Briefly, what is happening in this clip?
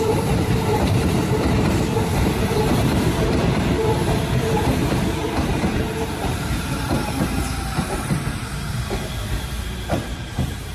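Shin-Keisei Line electric commuter trains at the platform.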